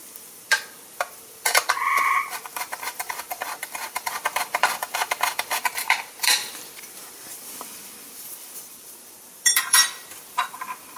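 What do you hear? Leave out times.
Small metal and plastic parts of a toy car being handled and fitted together by hand on a wooden workbench: scattered light clicks and taps, with two longer stretches of scraping and rattling as a bent steel steering rod is worked into the chassis.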